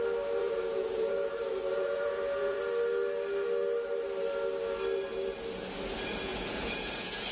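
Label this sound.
steam whistle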